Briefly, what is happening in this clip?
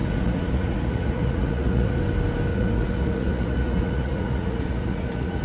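Cabin noise of a Boeing 737-800 landing, heard from a window seat over the wing: a steady engine hum on short final.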